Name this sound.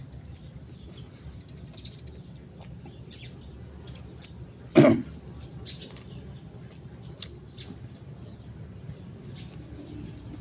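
rooster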